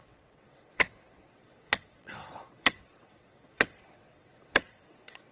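Zippo 4-in-1 survival tool's hatchet chopping into a dry, fire-killed standing tree: six sharp strikes, about one a second.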